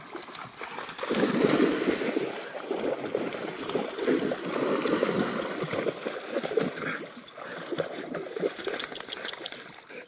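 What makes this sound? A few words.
dog splashing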